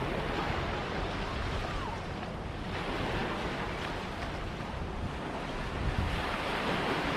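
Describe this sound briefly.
Small sea waves breaking and washing up over sand and rocks.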